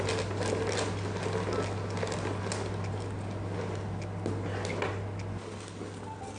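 Folded paper slips rustling and crinkling as hands stir and dig through them in a clear plastic draw box, with scattered light clicks and taps.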